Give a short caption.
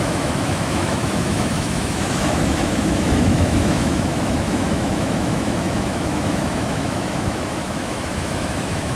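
Sea surf washing against a rocky shore.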